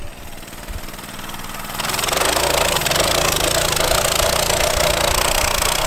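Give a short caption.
Small single-cylinder pit bike engine running as the bike is ridden through deep snow, its low firing pulses uneven.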